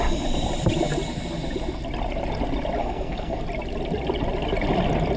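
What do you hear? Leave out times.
Scuba diver breathing through a regulator underwater: slow breaths, each a short hiss on the inhale and a longer bubbling rumble as the exhaled air escapes.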